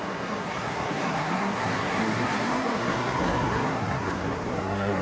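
City road traffic noise fading in, then levelling off to a steady wash of car engines.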